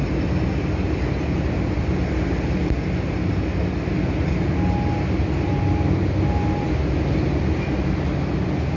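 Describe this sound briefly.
Steady low rumble of outdoor city and waterfront background noise.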